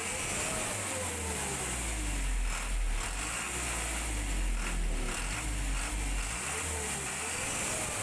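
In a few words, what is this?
truck engine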